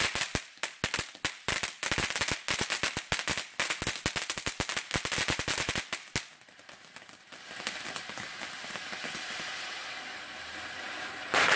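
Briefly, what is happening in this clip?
TNT Rocketman consumer ground fountain burning.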